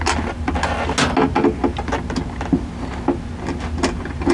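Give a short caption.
A 5 mm T-handle Allen key turning a motorcycle seat bolt out, with a run of irregular sharp clicks and ticks as the tool and bolt work.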